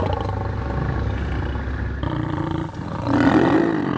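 Mating lions growling and snarling at close range, the rough growls swelling into a louder snarl about three seconds in, the kind of snarling that comes with lions mating.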